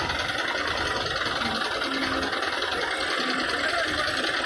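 Heavy diesel engine idling steadily, an even rattling drone with no change in speed.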